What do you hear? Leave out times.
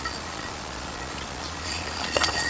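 A metal water bottle handled and lifted out of a cardboard gift box.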